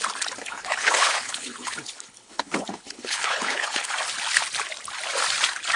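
Shallow muddy paddy water splashing and sloshing in irregular bursts as hands grope through it and legs wade, with a brief lull midway.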